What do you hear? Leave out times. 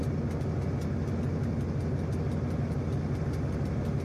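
Diesel locomotive engine running steadily in a high throttle notch, a deep, even drone that holds without change.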